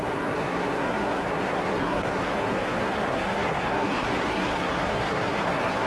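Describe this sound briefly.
Loud, steady rushing noise of a river in flood.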